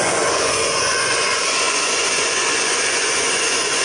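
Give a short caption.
Handheld hair dryer blowing steadily as it dries a dog's coat.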